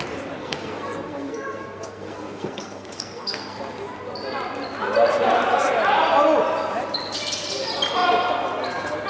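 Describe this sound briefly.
A basketball bouncing on an indoor court under players and coaches shouting, which echoes in a large hall.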